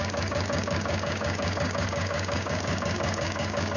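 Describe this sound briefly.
Vintage stationary engines running steadily, each with a fast, even mechanical knocking beat and valve-gear clatter.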